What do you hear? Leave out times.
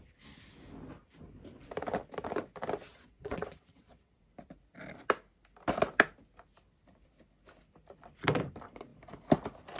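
Cardboard action-figure box being handled by hand: irregular taps, knocks and papery rustles and scrapes.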